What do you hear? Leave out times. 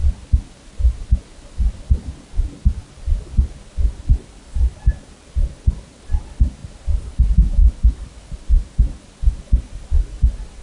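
Heartbeat heard through a 3M Littmann Cardiology IV stethoscope chestpiece and picked up by a microphone at the earpiece: a steady, regular run of low, dull lub-dub thuds.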